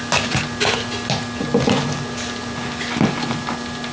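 Slotted spoon scraping and tapping against a bowl of floured chicken pieces, with pieces dropping into a skillet: a run of light, irregular clicks and knocks, the sharpest about three seconds in, over a faint steady hum.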